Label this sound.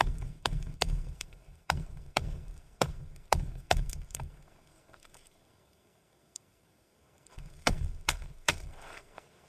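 hand saw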